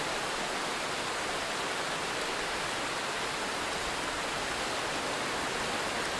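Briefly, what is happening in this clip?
A waterfall and the rocky stream below it rushing and splashing over boulders: a steady, even wash of water that never lets up.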